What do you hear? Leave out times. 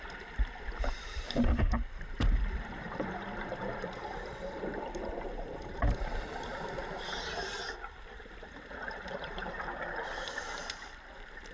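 Scuba regulator bubbles gurgling and hissing underwater, swelling and fading in waves with each breath.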